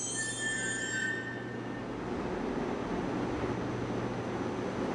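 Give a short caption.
Rubber-tyred metro trains in an underground station.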